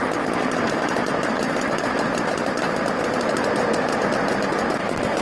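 Engine idling steadily, with a rapid, even clatter.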